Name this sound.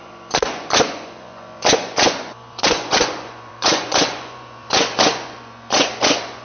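impact driver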